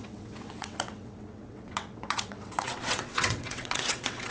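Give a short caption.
Plastic wrap and parchment (cooking) paper crinkling in irregular crackles as a cake is unwrapped and lifted out of its round metal pan, in two long spells with a pause between them.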